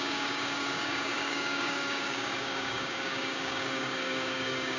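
Mixer grinder's universal motor running at its highest speed setting, a steady whine over a hiss.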